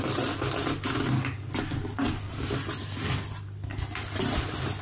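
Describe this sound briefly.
Cardboard parcel being opened by hand: packing tape picked at, cut and torn away and the box flaps pulled open, a run of irregular scratchy tearing and rustling with sharp clicks and knocks.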